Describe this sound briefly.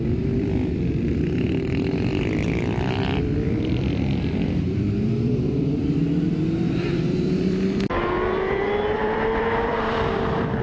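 Motorcycle engine heard from on the bike, revving up and down repeatedly as the rider accelerates and shifts gears.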